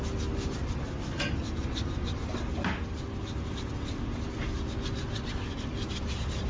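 A brush scrubbing the inside of a DSG 7-speed dual-clutch transmission's aluminium bellhousing, cleaning it with petrol, in repeated irregular strokes over a steady low hum. A sharper knock comes about two and a half seconds in.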